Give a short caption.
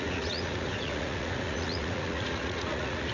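Steady diesel engine hum of a truck-mounted mobile crane running as it holds a steel beam in the air, with a few short high chirps over it.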